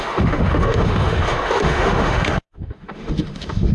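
Strong wind buffeting the microphone, with water splashing against a stand-up paddle board. The sound cuts off suddenly about two and a half seconds in, then comes back fainter.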